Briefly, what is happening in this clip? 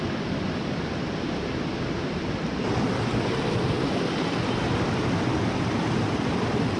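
Mountain stream rushing over rocks and small cascades.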